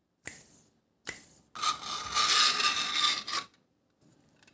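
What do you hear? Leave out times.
Small brushed DC hobby motor spinning a 3D-printed plastic auger inside a printed plastic barrel.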